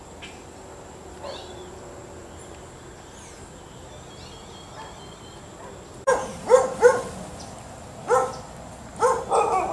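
Dogs barking: after a quiet start, a run of loud barks begins about six seconds in and comes in short groups of one to three until the end.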